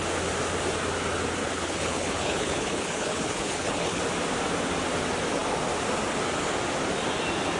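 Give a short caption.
Steady, loud rushing background noise of a busy airport terminal hall, even throughout, with faint voices in it.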